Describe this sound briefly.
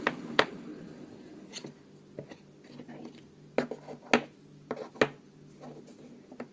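Small hard resin charms clicking and tapping as they are handled on a tabletop.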